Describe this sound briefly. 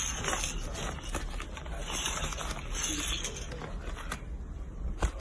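A raccoon rummaging in crinkly packaging.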